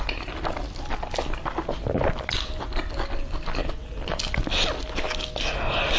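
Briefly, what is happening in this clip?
Close-miked eating sounds.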